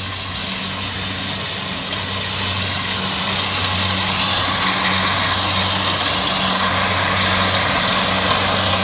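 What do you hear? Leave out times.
Kubota rice combine harvester running as it cuts and threshes rice: a steady low engine drone with mechanical clatter over it.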